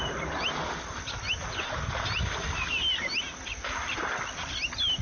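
Small birds chirping in quick, short rising and falling notes over a steady high-pitched buzz. Under them is the rustling, tearing crackle of grass being pulled up by an African elephant's trunk, loudest about four seconds in.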